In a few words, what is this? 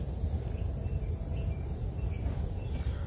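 insect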